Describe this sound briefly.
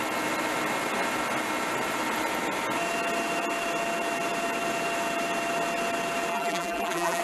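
Steady, loud helicopter cabin noise: engine and gearbox whine, heard as several steady tones over an even hiss.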